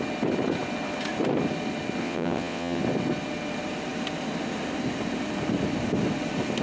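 Storm wind gusting in uneven surges, about one each second, over a steady rushing background with a faint steady hum.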